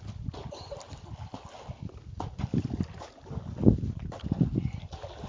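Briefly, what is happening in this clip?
Muddy pond water sloshing and splashing as a man wades through it, flinging handfuls of lime from a basin across the surface to disinfect the pond.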